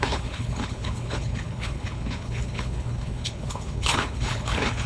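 Close-up mouth sounds of chewing a raw carrot stick: faint, irregular crunches, with a louder run of crunches about four seconds in.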